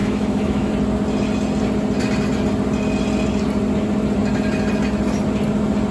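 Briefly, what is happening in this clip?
Sawmill machinery running at a steady pitch.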